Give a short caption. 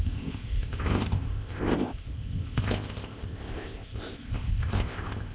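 Mountain bike riding down a rough trail: a steady rumble of wind and tyre noise, with frequent rattling clicks and knocks from the bike over bumps and a few louder noisy surges.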